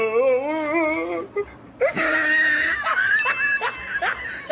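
A voice whimpering in a wavering, crying tone for about a second and a half. About two seconds in it breaks into a louder outburst, then a quick string of short cries.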